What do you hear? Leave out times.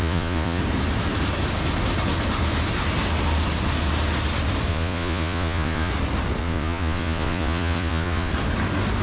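Freight cars rolling past close by: a steady rumble of steel wheels on the rails with clickety-clack over the rail joints.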